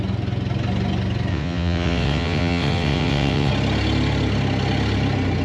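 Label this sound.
vehicle engine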